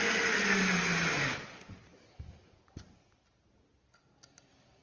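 Electric motor of a power tool running loudly, its whine falling in pitch as it winds down and stops about one and a half seconds in. A few light taps and clicks follow.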